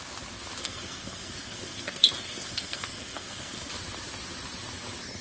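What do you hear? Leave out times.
Chicken tenders deep-frying in a pan of hot oil, a steady sizzle and bubbling, with a few sharp clicks of metal tongs against the pan.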